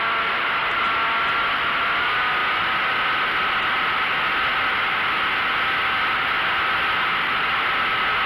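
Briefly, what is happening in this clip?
Model flying wing's motor and propeller running steadily in flight, heard close up from the onboard camera as a steady whine over loud rushing airflow.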